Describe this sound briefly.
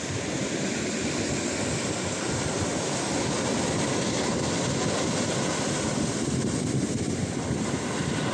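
Small sea waves breaking and washing up on a sandy beach.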